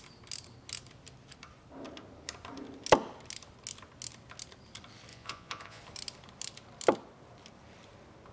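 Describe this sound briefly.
Hand ratchet clicking in short irregular runs as the bolts holding a Haldex coupling pump are tightened evenly, with a few louder metallic knocks of the tool.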